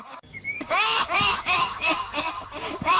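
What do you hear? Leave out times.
Mak Lampir-style witch's cackle.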